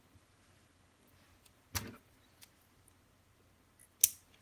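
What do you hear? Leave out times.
Small parts and tools handled on a workbench: scattered light clicks and taps, with several short ripping sounds of adhesive tape pulled off a roll.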